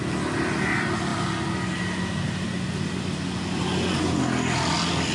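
An engine running steadily with a low hum, growing somewhat louder about three and a half to four and a half seconds in, as if it is coming closer.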